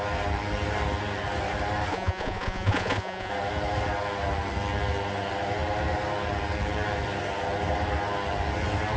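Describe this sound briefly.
Motorcycle engines running hard as riders circle the vertical wall of a wooden wall-of-death drum. The engine note rises and falls steadily as the bikes lap.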